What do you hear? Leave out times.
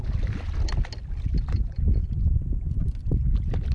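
Wind buffeting the microphone in a loud, uneven rumble, with splashing from a hooked small barracuda thrashing at the water's surface as it is reeled in.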